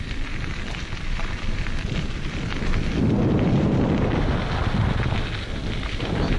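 Mountain bike riding fast down a gravel trail: wind buffeting the microphone, tyres crunching on the gravel and the bike rattling with sharp clicks over bumps. The wind rumble is loudest about three to four seconds in.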